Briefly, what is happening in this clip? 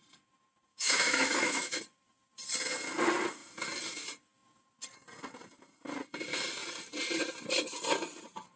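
Hollowing tool cutting inside a spinning holm oak hollow form on a wood lathe.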